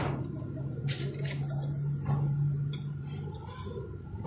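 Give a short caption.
Light clinks and knocks of a plate and dishes being handled while biscuits are set out, over a steady low hum.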